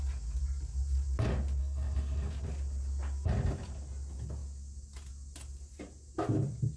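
Eggplants dropped into a metal pot in a kitchen sink, landing with three sharp knocks, the loudest about one and a half seconds in, over a low steady hum.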